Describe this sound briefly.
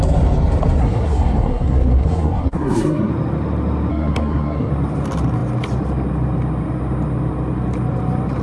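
Toyota 4Runner's engine running at low speed, heard from inside the cabin while the truck is manoeuvred with a camping trailer hitched.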